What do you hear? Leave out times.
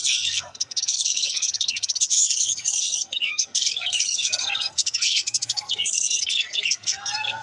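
A flock of budgerigars chirping and chattering together without a break: many overlapping quick, high chirps.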